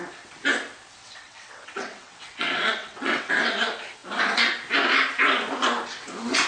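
Puppies play-growling as they wrestle, in a series of short, irregular growls that stop about a second before the end.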